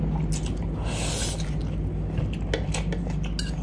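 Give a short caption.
Close-miked eating: chewing and biting of noodles, grilled pork sausage and crisp cucumber.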